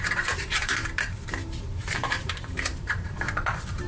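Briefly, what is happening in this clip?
Hard plastic pieces of a My Little Pony Stackems toy box clicking and scraping as they are handled and fitted together.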